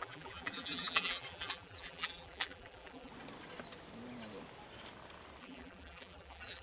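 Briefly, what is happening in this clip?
A thin metal rod stirring and scraping around a stainless steel kidney dish, mixing a paste.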